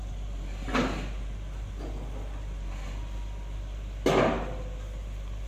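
Two heavy metal clanks, one about half a second in and a louder one about four seconds in, over a steady low engine hum: the lowboy truck's steel loading ramps coming down onto the ground.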